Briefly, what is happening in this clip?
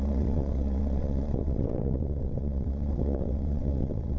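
BMW R 1250 GS Adventure's boxer-twin engine running steadily while the bike is ridden, heard from the rider's position.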